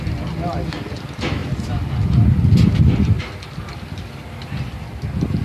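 Indistinct people's voices, with a low rumble that swells and is loudest between about two and three and a half seconds in.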